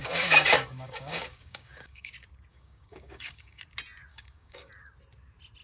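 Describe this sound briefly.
Stainless steel bowl being greased by hand with cooking oil.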